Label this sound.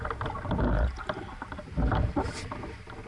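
water on hull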